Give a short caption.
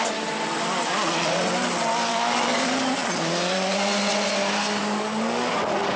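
Several autocross buggy engines revving high and dropping again and again, overlapping, as the cars accelerate and lift through the corners of a dirt track.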